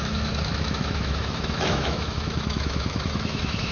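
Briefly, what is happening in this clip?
Diesel construction machinery running steadily, with a couple of sharp knocks. In the last part a fast, even pulsing grows louder: a tamping rammer pounding soil.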